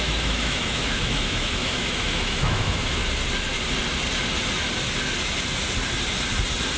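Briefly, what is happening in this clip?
LNER A4 streamlined steam locomotive No. 4464 standing with steam hissing: a loud, steady hiss with no exhaust beats.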